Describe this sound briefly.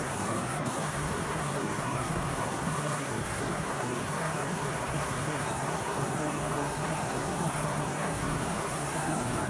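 Compressed-air gravity-feed spray gun hissing as it sprays finish onto a wooden tool chest.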